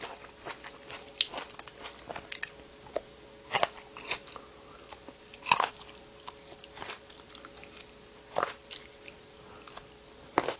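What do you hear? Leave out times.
Close-miked biting and chewing of crisp green apple grapes pulled off the stem: irregular sharp crunches and pops as the skins break. A faint steady hum runs underneath.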